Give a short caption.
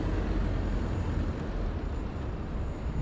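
Road traffic on a busy city road.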